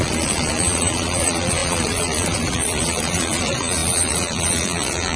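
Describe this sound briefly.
Waterfall pouring and splashing close to the microphone.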